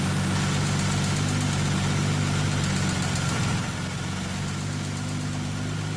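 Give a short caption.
1959 Aston Martin DB4's twin-cam straight-six engine running again after decades laid up, its ignition fault cured with new parts.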